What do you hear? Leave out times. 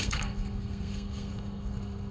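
Metal parts of a welding electrode holder scraping and clicking as they are handled and fitted together.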